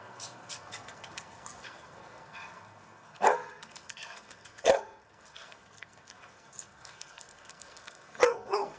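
Puppies giving short, sharp barks: one about three seconds in, another a second and a half later, and a quick run of three near the end, with faint light scuffling in between.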